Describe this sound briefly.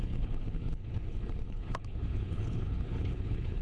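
Four-wheel drive heard from inside the cabin while descending a steep, rough dirt track.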